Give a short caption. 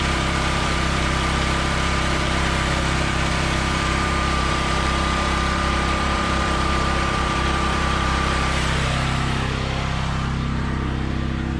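Harbor Freight Predator 459cc single-cylinder gas engine running steadily during its break-in, loud, with its low-oil sensor disconnected.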